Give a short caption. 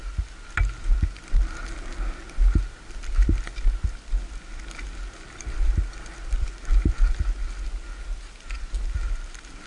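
Snowboard riding through deep powder, picked up by a camera on the rider: a muffled, uneven rumble of board and wind with frequent irregular thumps and knocks as it rides over bumps in the snow.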